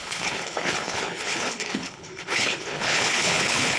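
Clear plastic packaging crinkling and rustling as packaged bed linen is handled, louder in the second half.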